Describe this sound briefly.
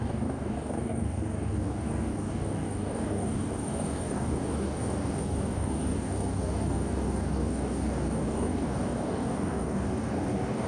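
Helicopter coming in low to land: a steady loud rotor beat with a thin, steady high whine over it. It grows a little louder as the aircraft descends toward the helipad.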